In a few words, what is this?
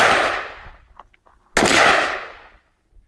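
rifle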